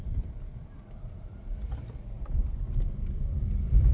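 Car driving along a road, a steady low rumble of engine and tyres heard from inside the cabin. It dips about a second in, then builds and is loudest near the end.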